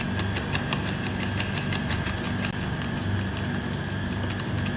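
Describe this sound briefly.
Small wire whisk beating mango pulp into a thin milk sauce in a plastic tub.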